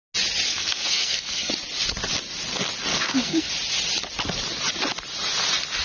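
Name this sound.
rustling vegetation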